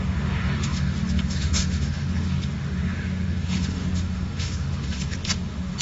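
Tabby kitten chewing a praying mantis: a scattering of short, crisp crunching clicks, over a steady low hum.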